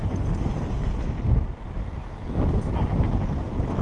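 Wind buffeting a helmet-mounted camera's microphone during a fast downhill mountain bike descent, with the rumble of the tyres on the dirt trail; it surges about one and a half seconds in.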